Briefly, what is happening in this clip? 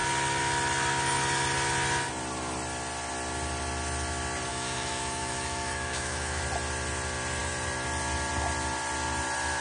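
Workshop machinery running with a steady, many-toned hum.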